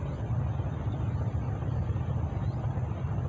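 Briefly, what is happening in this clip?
A steady low rumble, with a faint, thin high-pitched hum above it and a few faint short chirps.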